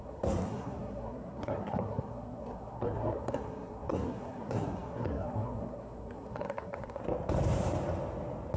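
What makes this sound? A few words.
fireworks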